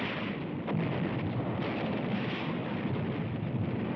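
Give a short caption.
Battle soundtrack of artillery fire.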